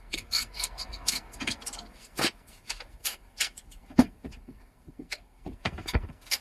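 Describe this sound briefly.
Clothes hangers clicking and clattering against a wardrobe rail as clothes are handled, with fabric rustling between the quick, irregular clicks.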